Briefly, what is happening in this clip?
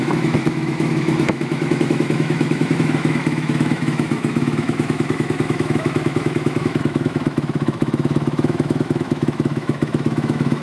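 A 2006 Honda CRF250R's single-cylinder four-stroke engine, bored out to 280cc, idling steadily with a fast, even exhaust pulse.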